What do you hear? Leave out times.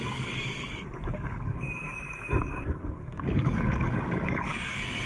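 A scuba diver breathing through a regulator underwater: a hissing breath in alternates with a bubbling, gurgling breath out, over several breaths.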